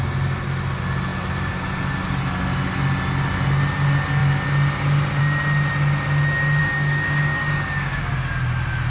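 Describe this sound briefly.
John Deere 8530 tractor's diesel engine running steadily under load while pulling an 11-shank V-ripper subsoiler.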